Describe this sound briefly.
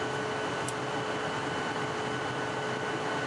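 Steady airliner cabin noise during the descent: engine and airflow rush, with a few faint steady whining tones over it.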